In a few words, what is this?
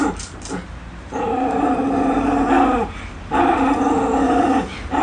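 dog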